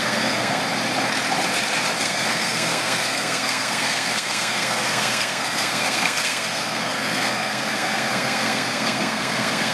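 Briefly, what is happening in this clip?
Trailer-mounted Bandit brush chipper running at working speed while branches are fed into it, a loud steady engine and drum noise with the crackle of wood being chipped. Brief louder bursts come now and then as bigger pieces are taken in.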